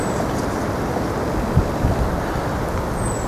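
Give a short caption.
Footsteps and rustling of a person walking down a garden with a handheld camera, over a steady low background noise.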